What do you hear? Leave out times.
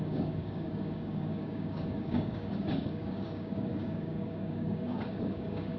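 Passenger train rolling slowly into a station, heard from on board: a steady rumble of wheels on the track with irregular clicks as the wheels cross rail joints and points.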